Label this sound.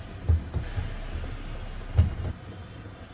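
kitchen utensils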